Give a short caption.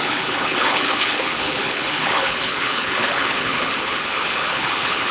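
Robot vacuum cleaner running steadily as it sweeps and sucks up rolled oats and powder from a wood-laminate floor, with a few short sharp clicks along the way.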